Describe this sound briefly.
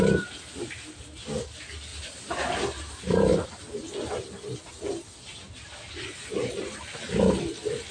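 Pigs grunting over and over in short calls as they are hosed down, over a steady hiss of spraying water.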